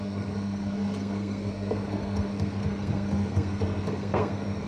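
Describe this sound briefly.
A low, steady machine hum with soft scraping and tapping as a plastic scraper works over raw Barbari dough on a floured bench.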